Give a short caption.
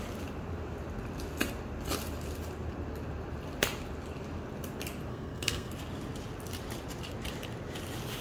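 Bubble wrap being handled and wrapped around a cardboard toy box: plastic crinkling and rustling.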